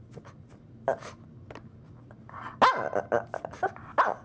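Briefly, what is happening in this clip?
Shih Tzu giving short, sharp play barks at intervals, with a quick burst of several.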